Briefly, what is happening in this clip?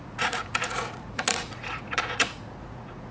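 US quarters clinking against each other and a hard tabletop as they are picked up, turned over and set down one at a time.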